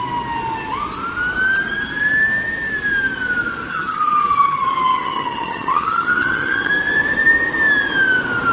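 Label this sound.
ambulance siren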